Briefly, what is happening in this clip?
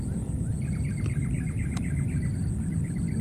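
Outdoor ambience: a steady low rumble under a high, steady drone.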